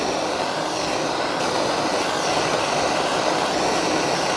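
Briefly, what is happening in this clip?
Jeweller's gas torch flame heating a gold piece set in plaster.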